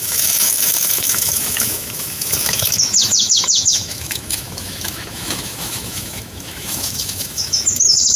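Pumpkin vines and leaves rustling as they are handled and picked, with a bird's rapid trilled call twice, once about three seconds in and again, longer, near the end.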